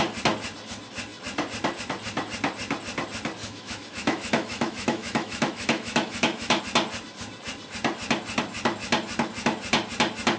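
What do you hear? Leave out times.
Say-Mak mechanical power hammer pounding a red-hot steel bar with rapid, evenly spaced blows, drawing it out to a taper.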